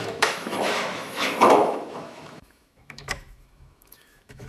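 A workshop drawer sliding along its runners with a rumbling swish, followed by a few sharp clicks of metal tools being picked from a socket set.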